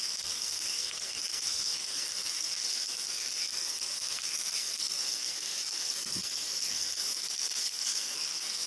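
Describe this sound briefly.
Food frying in a small pan on a camping gas stove: a steady high sizzle with fine crackles.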